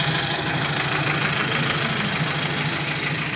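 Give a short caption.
A car engine idling steadily, with a low hum and a strong hiss over it.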